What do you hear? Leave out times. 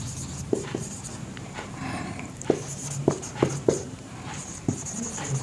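Marker pen writing on a whiteboard: short scratchy strokes and small taps as a phrase is written out letter by letter.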